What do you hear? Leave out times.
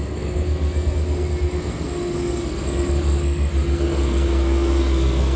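Road traffic passing close, with a heavy truck's diesel engine the loudest sound.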